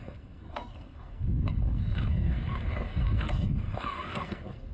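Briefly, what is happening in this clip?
Traxxas Summit RC rock crawler's electric motor and geared drivetrain whining, the pitch rising and falling with the throttle as it climbs over stones, with sharp clicks of tyres and chassis knocking on rock.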